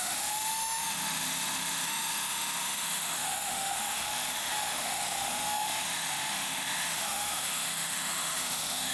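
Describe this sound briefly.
Small engine of a homemade walk-behind meadow mower running steadily under load while its chain flails cut and shred grass.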